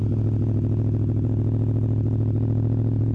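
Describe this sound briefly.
Yamaha MT-10 SP's crossplane inline-four running at a loud, steady idle through an Akrapovic exhaust with link pipe.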